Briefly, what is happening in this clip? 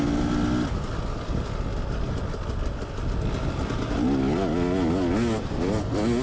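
KTM EXC 300 single-cylinder two-stroke enduro engine under way.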